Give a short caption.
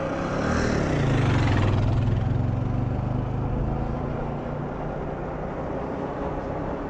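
An oncoming motorcycle passes, its engine note swelling and falling in pitch as it goes by. Steady wind and road rush from the moving e-bike follows, with a steady low hum underneath.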